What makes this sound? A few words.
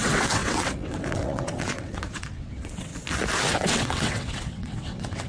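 sand crunching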